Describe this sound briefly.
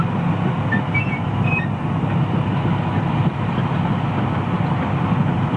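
Caterpillar crawler dozer and wheel tractor-scrapers at work: big diesel engines running under load with the clank of steel tracks.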